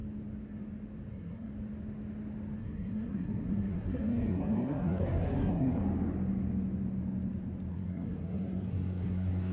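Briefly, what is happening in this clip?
Motor vehicle engines: a steady low hum.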